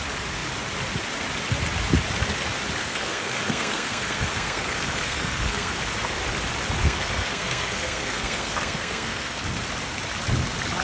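Fountain jets and spouts splashing into a stone basin pool: a steady hiss of falling water, with a few brief low thumps.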